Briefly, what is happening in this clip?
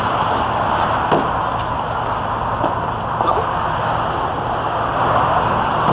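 Rocks thrown at a plastic sign, giving several sharp knocks scattered over a steady background hiss.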